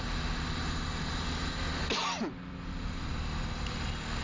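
Triumph Speed Triple 1200 RS three-cylinder engine running under way. About two seconds in, the engine sound breaks off briefly, together with a short sharp noise.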